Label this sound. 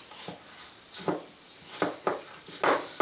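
spoon and bowl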